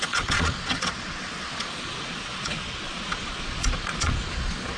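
Irregular light clicks and taps of a screwdriver and metal parts as a screw is started into a face-guard clip on a batting helmet: a quick cluster about half a second in, then single clicks spread through the rest.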